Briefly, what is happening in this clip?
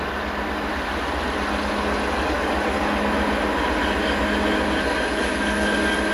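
A DR class 232 'Ludmilla' diesel locomotive's Kolomna 16-cylinder two-stroke engine running as it approaches, growing louder.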